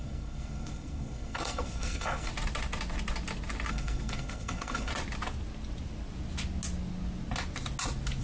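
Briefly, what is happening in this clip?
Small screwdriver undoing screws in a plastic laptop bottom panel: faint stretches of fine rapid ticking and scraping as the screws turn, broken by scattered sharp clicks of the tool against the plastic.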